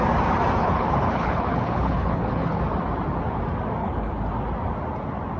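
Road noise from a passing vehicle: a steady rush of tyres on pavement that slowly fades away.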